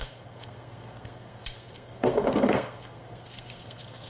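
Masking tape ripped off its roll in a short burst, a single sharp click about a second and a half later, then a rasping tear of about half a second as a strip is torn off.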